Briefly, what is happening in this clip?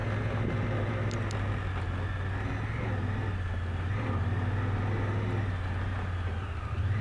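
Honda Pioneer side-by-side's engine running at a steady pace, heard from the driver's seat, with the rumble of tyres on a dirt track and a couple of sharp knocks.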